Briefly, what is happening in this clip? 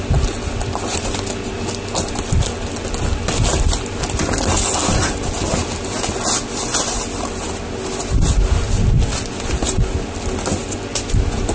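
Plastic wrapping and cardboard rustling and crinkling as a parcel is unwrapped by hand, with scattered taps and scrapes.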